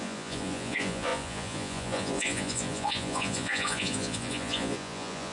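Water drops plinking irregularly into a stainless steel kitchen sink and a bowl of water, with small splashes, from about half a second in until shortly before the end.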